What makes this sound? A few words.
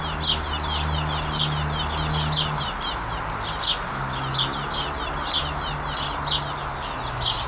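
bird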